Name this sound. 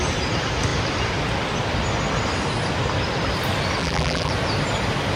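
outdoor ambience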